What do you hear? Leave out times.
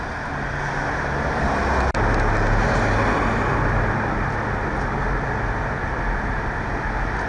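Motor vehicle sounds: a steady low engine hum.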